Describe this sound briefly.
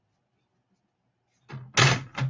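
Sliding blade of a paper trimmer cutting a one-inch strip from a cardstock card base.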